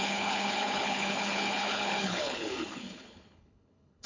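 Electric mixer grinder with a steel jar grinding boiled, peeled tomatoes into a purée with no water added. The motor runs steadily, is switched off a little past two seconds in and spins down with falling pitch, then starts again near the end.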